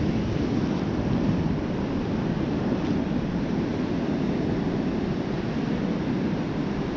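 Steady rush of ocean surf, with wind rumbling on the microphone.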